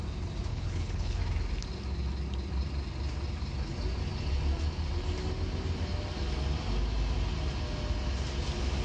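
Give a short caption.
Scania N230UD OmniCity double-decker bus on the move, heard from the upper deck: the five-cylinder diesel's steady low rumble, with a drivetrain whine that rises and falls as the bus speeds up and slows, and a few knocks and rattles from the body.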